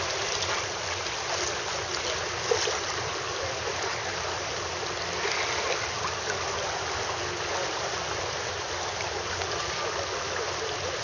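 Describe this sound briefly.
Steady rush of a shallow river's current, with a few faint clicks scattered through it.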